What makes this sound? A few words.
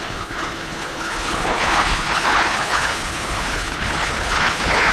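snow sliding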